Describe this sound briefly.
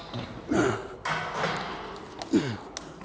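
A man grunting with strain as he lifts a pair of dumbbells through repetitions.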